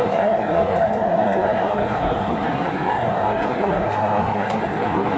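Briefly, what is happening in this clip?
Tokyu 2000 series electric train pulling away, heard from inside the car.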